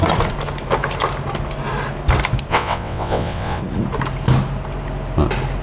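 RuYi K-26 mechanical keyboard being handled and turned over: a quick run of plastic clicks and rattles from the keycaps and case, then a few sharper knocks about two and a half and four and a half seconds in as it is set down and moved on the desk.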